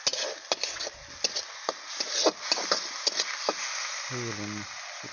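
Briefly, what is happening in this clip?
Small dried fish (sukhua) frying in oil in a steel kadai.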